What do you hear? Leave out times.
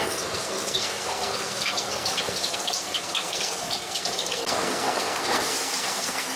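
Stovetop cooking: a steady bubbling and sizzling with many small crackles throughout, from a pot of greens at the boil and sliced onions frying in oil in an aluminium wok.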